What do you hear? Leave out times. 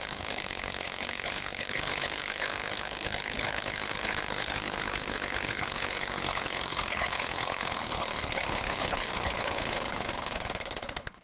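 Modified pulling garden tractor's engine running hard under heavy load as it drags a weight-transfer sled, growing slightly louder.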